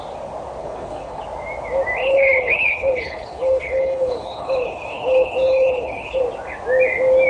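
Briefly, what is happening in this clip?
Several songbirds chirping and twittering in a faint evening chorus, while another bird gives a low call in repeated series of several notes, over a steady background hiss.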